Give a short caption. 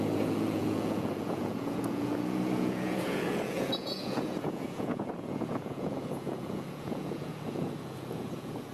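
Honda ADV 160 scooter's single-cylinder engine pulling away and accelerating through traffic.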